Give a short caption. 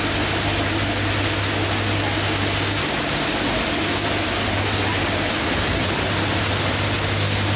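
Many screw-making machines running at once, a steady mechanical noise with a low hum underneath.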